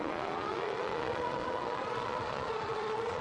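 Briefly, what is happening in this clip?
Crosskart engines revving hard, several at once, with many pitches rising and falling together as the karts accelerate and shift through the gears.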